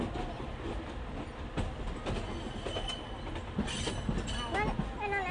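Passenger train running, heard from inside the carriage: a steady low rumble with scattered sharp clicks from the wheels on the track, and a brief high squeal about three and a half seconds in. Voices start near the end.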